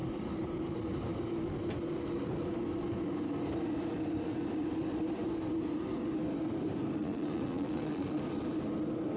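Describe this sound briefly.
Steady, loud jet-airliner turbine noise on the apron: a continuous drone with a thin high whine over it.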